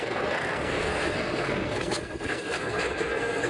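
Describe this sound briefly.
A chakri ground-spinner firecracker spinning and burning inside a stainless-steel pressure cooker: a loud, steady whirring hiss with a steady whine running through it, the spinner turning unevenly because the cooker is too cramped for it.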